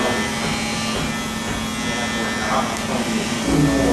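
Electric hair clippers buzzing steadily as they cut the short hair on the side of a man's head.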